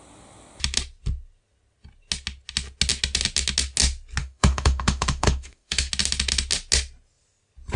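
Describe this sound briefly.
Hands playing with thick white slime and handling its plastic jar: crackling, tearing and clicking sounds in separate bursts.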